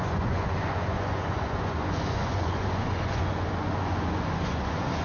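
Steady low engine hum over a constant rush of distant vehicle noise, with no train passing close by.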